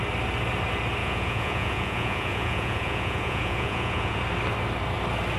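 Steady hiss and mechanical running of a disinfectant sprayer misting through its hose-fed wand, over a constant low hum.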